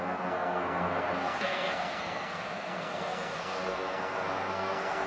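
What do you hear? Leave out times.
Twin-engine propeller plane's engines running on the runway.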